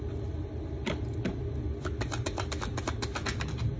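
Tarot cards being shuffled by hand: two separate crisp snaps of cards about a second in, then a quick run of light clicks lasting a little over a second.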